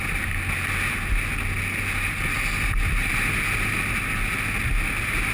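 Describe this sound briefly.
Riding on an adventure motorcycle, heard from its handlebar-mounted camera: a steady rush of wind and road noise over a low engine drone.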